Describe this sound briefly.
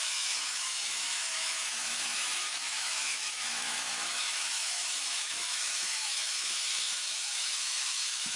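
Overhead-drive sheep shearing handpiece running steadily, its cutter and comb clipping through a ram's fleece with a continuous high buzzing hiss.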